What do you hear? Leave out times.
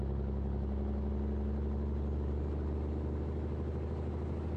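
Caterpillar diesel of a Peterbilt 362 cabover semi running under load at road speed, a steady deep engine note.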